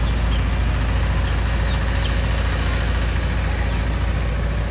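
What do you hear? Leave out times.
Steady low background rumble throughout.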